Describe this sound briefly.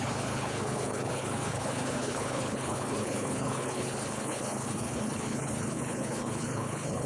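Predator 212 single-cylinder gasoline engine in a small Farmall tractor running steadily under load while pulling a trailer of round hay bales, gradually growing fainter as it moves away.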